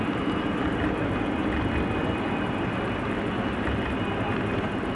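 O scale model intermodal train rolling past on three-rail track: a steady rumble of metal wheels on the rails, with a low hum underneath.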